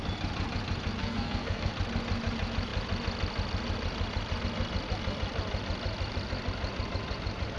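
Old Deutz tractor's diesel engine chugging at slow parade speed, with an even beat of several pulses a second.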